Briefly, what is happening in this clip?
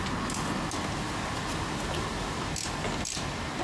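A hand ratchet wrench clicking as it turns the throttle body's mounting bolts on a Ford Duratec-HE engine.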